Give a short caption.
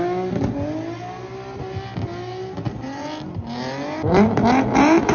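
Nissan 350Z's V6 engine revving hard in a drift, its pitch climbing and dropping over and over, with the rear tires squealing and skidding as they spin.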